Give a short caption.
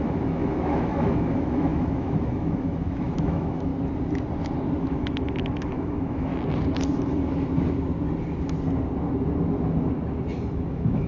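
Running noise inside a moving business-class passenger train coach.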